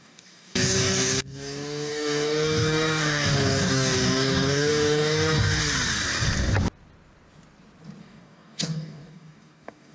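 Chainsaw running hard while cutting bamboo, its pitch sagging and recovering as the chain bites. It starts suddenly, drops out for a moment, then builds, and cuts off sharply about six and a half seconds in.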